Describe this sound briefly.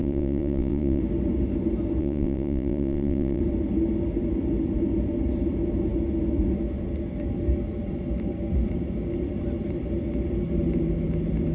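Jet airliner cabin noise during taxi: the engines' steady hum over a low rumble from the rolling aircraft.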